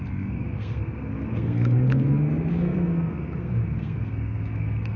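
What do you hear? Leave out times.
A motor vehicle's engine running.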